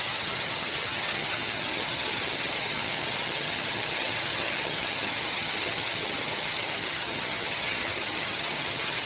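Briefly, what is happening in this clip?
Steady rain: an even hiss with no let-up, broken by a few faint ticks.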